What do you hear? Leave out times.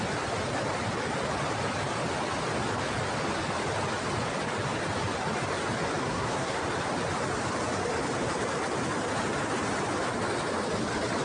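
Small rocky waterfall.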